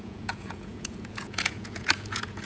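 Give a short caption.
Irregular plastic clicks, taps and light rattles from hands handling the ESKY 300 V2 micro helicopter's plastic fuselage and canopy, over a steady low hum.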